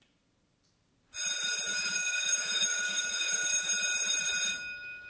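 Electric school bell ringing with a fast metallic rattle for about three seconds, signalling the end of a lesson. It starts suddenly and stops abruptly with a brief fading ring.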